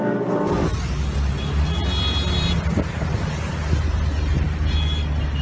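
After an abrupt cut about a second in: a steady low rumble of vehicle engines and traffic, with the hiss of a fire extinguisher spraying over it. A brief high-pitched tone sounds twice.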